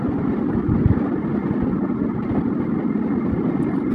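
Steady low background rumble, like a machine running, with a few faint irregular low knocks.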